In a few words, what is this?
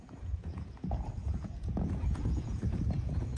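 horse hooves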